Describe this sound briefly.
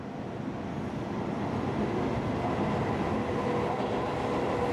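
Container freight train passing at speed: a steady rumble of wagon wheels with fast clickety-clack over the rail joints.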